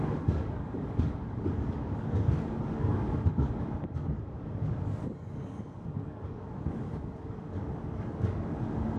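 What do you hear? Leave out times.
Passenger train coach in motion, heard from alongside the coach: a steady rumble of wheels on rails with irregular clacks.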